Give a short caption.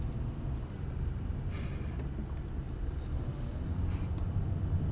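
Steady low rumble of a car driving, heard from inside the cabin.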